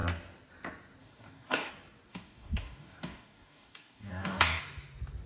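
Hard plastic parts of a cordless stick vacuum clicking and knocking as the dust bin and cyclone unit is fitted onto the motor and handle body. It is a string of sharp clicks, the loudest about one and a half seconds in and near the end.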